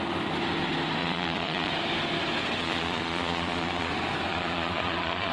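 GAM Ruilong rice combine harvester's diesel engine and threshing machinery running steadily at close range while the machine cuts standing rice.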